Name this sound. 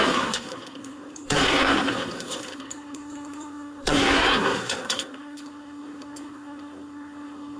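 pistol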